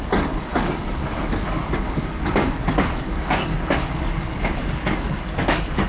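Class 455/8 electric multiple unit moving off, its wheels clicking over rail joints in pairs (clickety-clack) over a steady low rumble.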